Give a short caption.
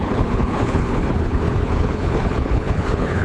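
Go-kart motor heard from the driver's seat during a lap, its pitch rising and falling as it speeds up and slows again.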